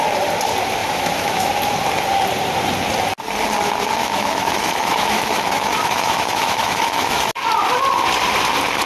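Steady rain falling onto standing floodwater, a dense even patter of drops on the water surface. It cuts out for an instant twice, about a third of the way in and again near the end.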